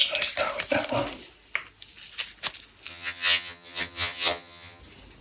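Paper-foil wipe sachets and thin plastic gloves crinkling and crackling as they are handled, in a scatter of short sharp crackles and taps, busiest between about one and a half and four and a half seconds in.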